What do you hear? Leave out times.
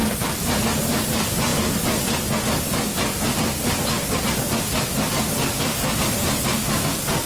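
Cab of a 1945 Davenport-built 900 mm gauge steam locomotive under way: a steady, loud hiss of steam over the running noise of the engine and its train.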